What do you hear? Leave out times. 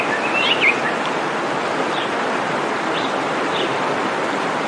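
Steady outdoor rushing noise, like running water, with short bird chirps over it.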